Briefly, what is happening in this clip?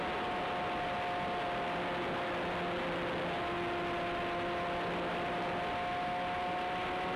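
Radio-controlled model airplane's motor and propeller running steadily under heavy wind rush, heard from a camera riding on the plane. The drone holds a steady pitch that shifts slightly a few times, and the whole is very loud.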